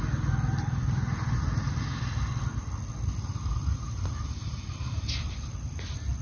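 Insects droning steadily in one high, even tone, over a low rumble that fades away.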